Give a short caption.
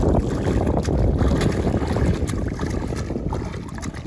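Shallow water splashing as feet kick at the surface, with wind buffeting the microphone.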